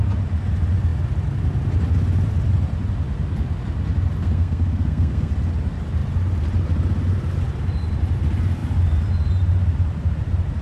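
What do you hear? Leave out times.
Auto-rickshaw engine running steadily with the vehicle under way, a loud low rumble with road and street-traffic noise around it, heard from inside the passenger cab.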